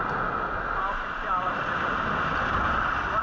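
Sea surf breaking and washing up a sand beach in a steady, loud rush. Faint voices of people in the water come through it.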